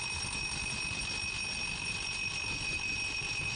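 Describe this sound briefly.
Large rotary hammer drilling into a concrete wall with a dust-extraction vacuum attached, a steady high whine over dense grinding noise.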